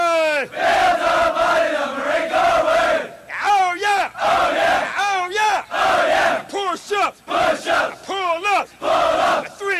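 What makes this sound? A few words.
chanting group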